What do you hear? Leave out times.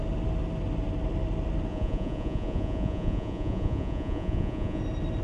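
Tyne & Wear Metrocar running into the platform and slowing: a steady rumble of wheels on the rails and the running gear.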